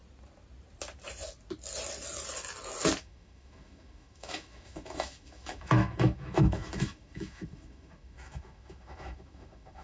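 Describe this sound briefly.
Paper seal strips torn off a new iPhone box.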